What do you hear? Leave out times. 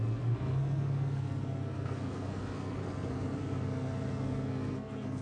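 A fire engine's motor running steadily at pumping speed to feed a hose line.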